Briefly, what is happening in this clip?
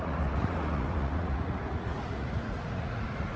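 Road traffic.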